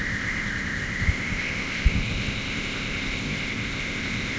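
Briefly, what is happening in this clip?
Steady, faint hiss of background noise from the microphone, with a thin higher band running through it and no distinct events.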